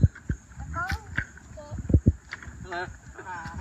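Brief, wordless voice sounds from people nearby over a run of irregular low thumps and knocks.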